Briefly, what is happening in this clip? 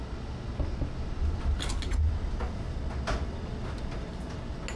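A handful of light, scattered clicks and taps from the metal condensed-milk can and its cut lid against the glass blender jar as the milk is poured in, over a low steady hum.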